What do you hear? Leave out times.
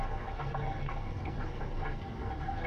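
Water sloshing, splashing and dripping as clothes are hand-washed in a plastic basin, over a steady background hum.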